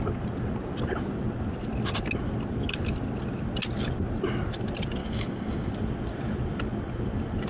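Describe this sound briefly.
Irregular light clicks and clinks of small screws, tools and plastic parts being handled while a robot leg is taken apart, over a steady low background hum.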